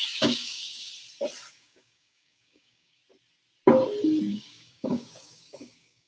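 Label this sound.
griddle sizzle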